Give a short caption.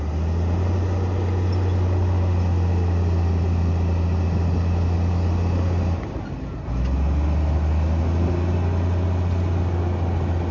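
Heavy diesel engines of earthmoving machinery running under load.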